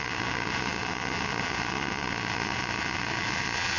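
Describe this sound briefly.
2004 Carlton SP4012 stump grinder running steadily, its engine held at working speed while the cutter wheel grinds into a stump.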